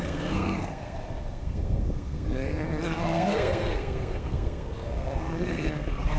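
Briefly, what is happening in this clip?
Revolution Supersonic quad-line stunt kite humming and buzzing as its sail cuts through the wind, the pitch swelling and falling with each sweep across the sky, over wind rumble on the microphone.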